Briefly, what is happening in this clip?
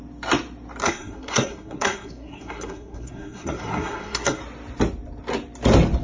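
Irregular sharp clicks and knocks from a door and its lock hardware being handled and checked.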